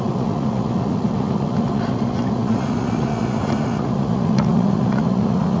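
1988 International 8300 truck's diesel engine running steadily at idle, a little louder over the last couple of seconds.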